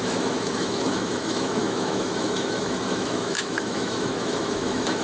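Steady low machine hum of room noise, with one sharp click about three seconds in as a plastic toy skid loader is handled.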